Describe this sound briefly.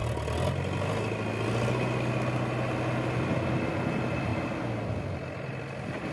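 Diesel engine of a JCB 3DX backhoe loader running as the front bucket is worked.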